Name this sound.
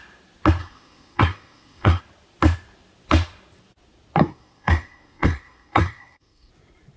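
wooden pole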